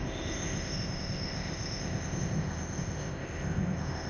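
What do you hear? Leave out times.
Line 1 subway train in the underground station, with a steady rumble and hum.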